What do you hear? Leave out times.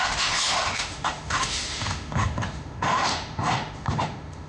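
A plastic comb scraped again and again across wet paint on a stretched canvas, texturing the underpainting.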